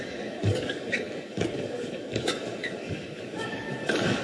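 Badminton rally: sharp hits of rackets on the shuttlecock, a few strikes a second at first, with short squeaks of shoes on the court mat. The loudest hit, an overhead smash, comes about four seconds in.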